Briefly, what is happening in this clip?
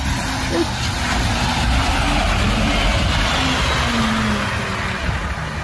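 Alexander Dennis Enviro200 MMC single-deck bus passing by on a wet road.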